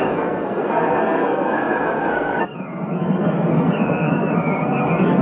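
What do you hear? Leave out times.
Heavy thunderstorm rain rushing steadily.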